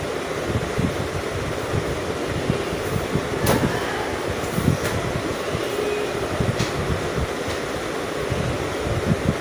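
Steady background room noise, a low rumble and hiss such as a running fan makes, with a few faint clicks.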